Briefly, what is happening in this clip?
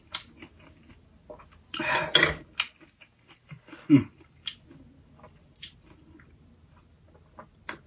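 Close-miked chewing and slurping of spicy noodles: wet mouth clicks, with a few louder slurps spaced through the stretch. There are also light clicks of a fork against the plate.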